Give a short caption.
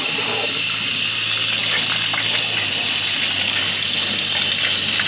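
Water rushing steadily as fresh water is run through a 1968 Triumph GT6's cooling system to flush out sludge.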